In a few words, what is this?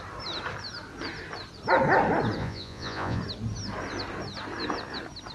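birds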